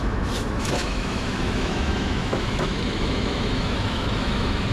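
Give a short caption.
Steady low rumble of a commercial kitchen.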